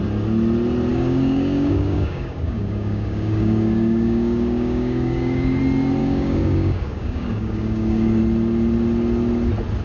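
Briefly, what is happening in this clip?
Nissan 300ZX engine heard from inside the cabin, pulling hard on track with its pitch climbing through the gears.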